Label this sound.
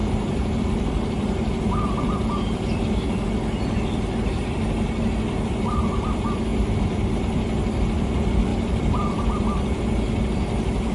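bird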